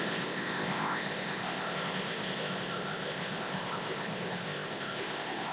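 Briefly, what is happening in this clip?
Steady hiss of heavy thunderstorm rain.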